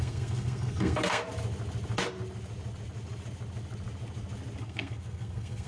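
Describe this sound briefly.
Whirlpool front-loading washing machine tumbling a drum load of stones.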